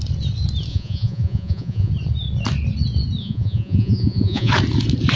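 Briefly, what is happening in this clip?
Small birds chirping repeatedly in short, quick notes over a steady low rumble.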